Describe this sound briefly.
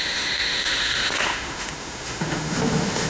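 A long draw on an iGo 4 e-cigarette.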